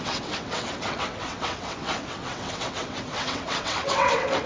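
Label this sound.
spray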